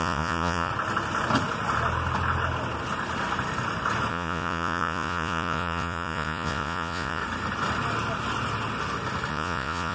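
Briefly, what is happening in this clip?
Engine of an old Ford truck running steadily at low revs under load as it creeps forward, towing a wooden house.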